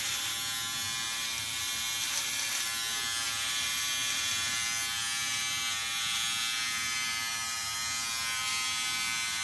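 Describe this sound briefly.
Nova electric beard trimmer buzzing steadily as it cuts stubble along the jaw and neck.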